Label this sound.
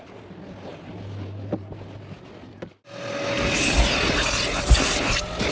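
power tool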